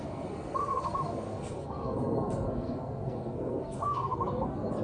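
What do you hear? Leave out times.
Zebra dove cooing.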